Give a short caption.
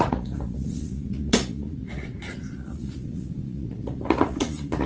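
Quick-release bar clamps being undone and a wooden router jig lifted off a door edge: a few sharp clicks and knocks.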